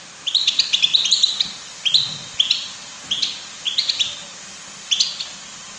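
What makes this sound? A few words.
goldfinch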